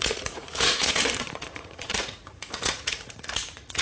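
Thin plastic protective film being peeled off and crumpled by hand, with irregular crackles and crinkles. The loudest crackle comes about a second in; they thin out in the middle and pick up again near the end.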